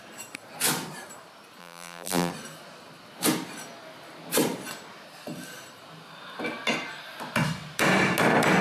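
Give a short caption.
Steel cleaver chopping lemongrass stalks on a thick wooden chopping block.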